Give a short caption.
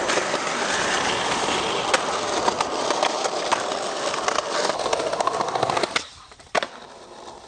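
Skateboard wheels rolling on concrete and wooden ramps, with sharp clacks of the board popping and landing and the trucks grinding along metal rails and coping.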